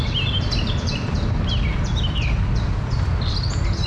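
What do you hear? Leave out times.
Songbirds chirping and singing in many short, quick phrases over a steady low rumble.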